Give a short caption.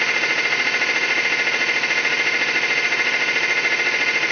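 Hydraulic press pump running steadily as the ram slowly comes down on an apple and crushes it: a loud, even hum with a high steady whine that does not change as the ram meets the load.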